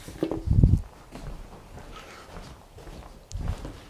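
Footsteps on a hard floor: a low thud about a second in and another near the end.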